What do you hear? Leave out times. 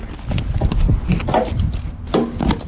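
Wind rumbling on the microphone, with footsteps on concrete and irregular sharp clicks and knocks.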